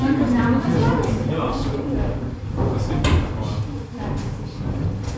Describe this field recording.
a noisy crowd in the museum of Raudondvaris castle tower